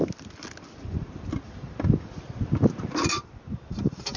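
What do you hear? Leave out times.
Aluminium pots and lid of a Swiss army META-50 storm cooker set clinking and scraping as they are handled and taken apart.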